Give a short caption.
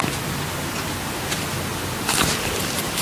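Scattered light taps and shuffles of someone stepping about on concrete in socks, along with handling noise from the phone.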